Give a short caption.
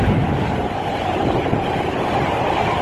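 An express passenger train passing close by at speed, a loud steady rush of wheel and air noise.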